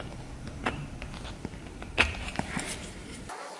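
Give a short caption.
Small hand-held engraving blade scratching and scraping a line into an aluminium sword handle: scattered short scratches and clicks.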